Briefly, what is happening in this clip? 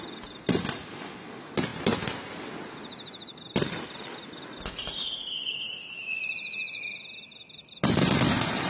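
Aerial fireworks shells bursting overhead.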